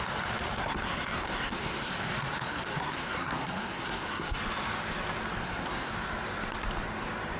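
HO scale model freight cars rolling past on the track: a steady rolling rumble with irregular clicks of the metal wheels over the rail joints, one sharp click about six seconds in, easing off slightly near the end as the caboose passes.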